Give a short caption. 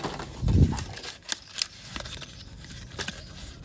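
A toy box being opened by hand: scraping, tearing and crinkling of the packaging with many small clicks, and a couple of dull thumps from handling.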